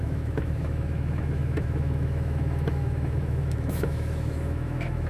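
Kato crawler excavator's diesel engine running steadily under load, heard from inside the cab, with a few light knocks from the machine's work.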